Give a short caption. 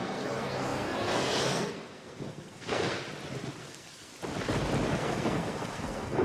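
Thunderstorm.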